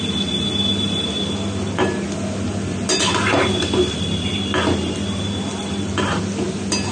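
Fritters deep-frying in hot oil in a metal kadai, a steady sizzle, while a metal spatula turns them, clinking and scraping against the pan several times in the second half.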